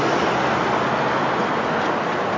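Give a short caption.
Road traffic passing: a steady rush of car engines and tyres on the roadway.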